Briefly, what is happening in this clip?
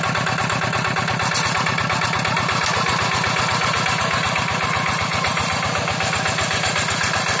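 Single-cylinder diesel engine of a Yanmar two-wheel hand tractor running steadily under load as it tills wet paddy mud.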